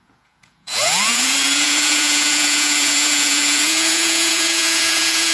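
Cordless drill starting about a second in, its motor whine rising quickly to a steady pitch as a small bit drills a pilot hole through a plastic car bumper. The pitch steps up slightly about four seconds in.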